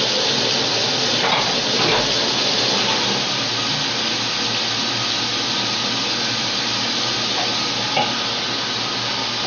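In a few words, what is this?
CNC mill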